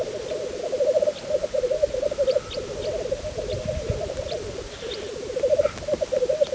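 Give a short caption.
Male black grouse displaying at a lek, bubbling (rookooing) in a continuous low, dove-like warble.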